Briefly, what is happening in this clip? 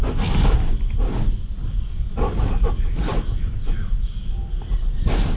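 A blood-trailing dog's heavy breathing, picked up close by the camera on its own collar.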